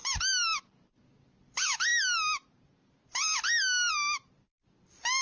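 Four loud, high-pitched squeaks played for a dog to react to, each under a second long, rising and then falling in pitch, about a second and a half apart.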